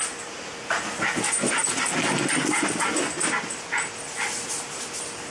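Jack Russell terrier moving about and making short, irregular noisy dog sounds: a loud burst right at the start, then a string of short bursts from about a half to four and a half seconds in, dying away near the end.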